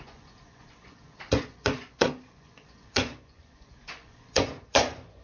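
Hammer driving a nail into a pine hive-box side, about nine sharp strikes. They begin about a second in: three in quick succession, a single strike, then a quicker run of four near the end.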